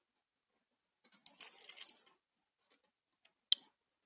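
Dead silence, then a short scuffling of handling noise against the microphone and a single sharp click near the end, as the recording starts.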